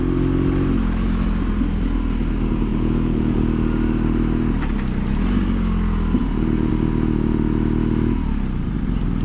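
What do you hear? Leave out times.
BMW R nineT's boxer-twin engine running as the bike rides at low speed, its note rising and falling several times as the throttle opens and closes, over a steady low rumble.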